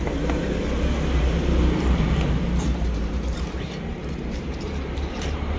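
A steady low rumble, strongest about a third of the way in, with a few faint ticks of fingers and food against the bowl and a plastic dipping cup.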